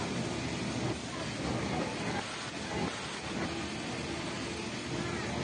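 Industrial sewing machines running together on a garment factory floor: a steady, unbroken whirring hiss.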